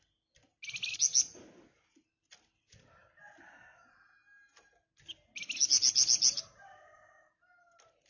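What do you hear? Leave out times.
Caged flamboyan songbird singing its dense, rapid rattling trill ('ngebren').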